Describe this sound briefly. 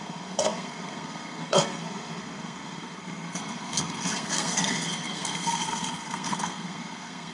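Kitchen handling sounds while black coffee is made.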